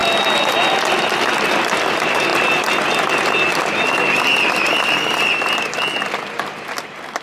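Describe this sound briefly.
Large crowd applauding.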